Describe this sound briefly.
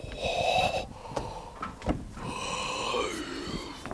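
A person's wordless vocal noises.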